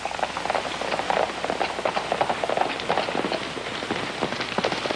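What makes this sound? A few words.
horse hooves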